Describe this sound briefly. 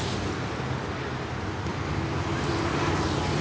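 Road traffic.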